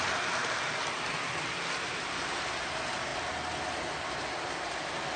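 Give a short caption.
O scale model trains running on metal track: a steady rattling rumble of wheels and motors.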